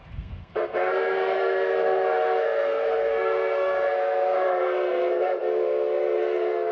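Steam whistle of a Denver & Rio Grande Western K-36 2-8-2 narrow-gauge locomotive, No. 488, blowing one long chord of several notes. It starts about half a second in, lasts about six seconds with a brief waver near the end, and is followed by a short toot.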